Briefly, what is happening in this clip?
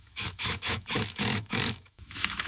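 Handling noise from a power cable being worked along the door sill trim and footwell carpet: irregular clicks, rustles and scrapes.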